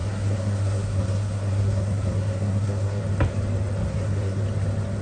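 Goat liver masala curry simmering in a stainless steel pan over a steady low mechanical hum; a single sharp click about three and a half seconds in.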